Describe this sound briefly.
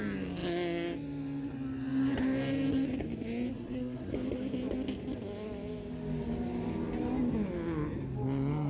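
Racing car engines on a dirt track.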